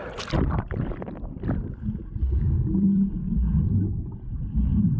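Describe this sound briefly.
Wading through swamp water with splashing.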